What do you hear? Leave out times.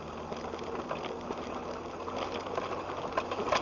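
Vehicle engine running steadily, heard from inside the cabin while driving over a rough, rocky dirt track.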